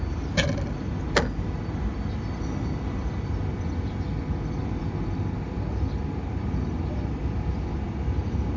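Two sharp clicks about a second apart as a thin steel diamond mesh saw blade is handled and set down on a hard stand, over a steady low background hum.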